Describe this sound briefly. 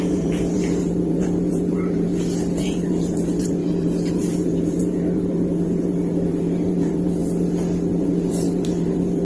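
A steady low electrical hum, with a few faint clicks.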